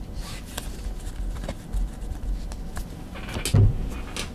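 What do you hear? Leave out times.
Foil trading-card pack wrappers being torn open and crinkled by hand, with cards shuffled and handled.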